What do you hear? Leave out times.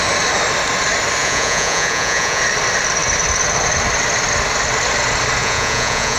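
A passenger train hauled by an SM42 diesel locomotive pulls away: the locomotive's diesel engine and the rolling coaches run steadily and grow gradually fainter as the train moves off.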